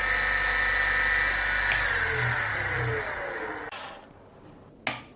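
24 V brushless geared photocopier motor running with a steady whine. A click comes about one and a half seconds in, then the motor slows, its pitch falling, and coasts to a stop about three and a half seconds in. A single sharp click follows near the end.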